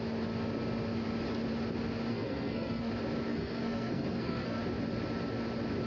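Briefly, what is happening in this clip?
JR 211-series electric multiple unit running at speed: a steady traction-motor tone holding one pitch over the rumble of wheels on rail.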